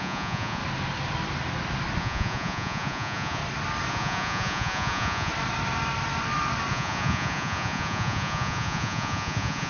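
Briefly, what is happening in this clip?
Grove GMK6300L mobile crane running at a distance, a steady low engine drone.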